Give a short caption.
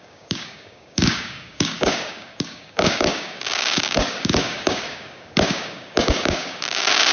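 Consumer aerial fireworks bursting overhead as sharp bangs.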